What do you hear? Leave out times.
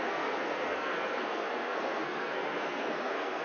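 River water flowing steadily, an even hiss with little low rumble.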